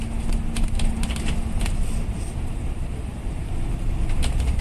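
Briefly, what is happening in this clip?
Cabin noise of a moving bus: a steady low engine and road rumble with a constant hum.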